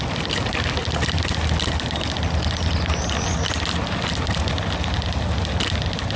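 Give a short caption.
Bicycle tyres crunching and crackling over a sandy gravel path while riding, with a low steady wind rumble on the microphone.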